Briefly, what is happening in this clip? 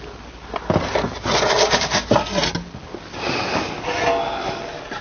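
Wooden pizza peel scraping and sliding across the stone floor of a wood-fired oven as a flatbread is slid in and the peel drawn back. The scraping comes in short strokes.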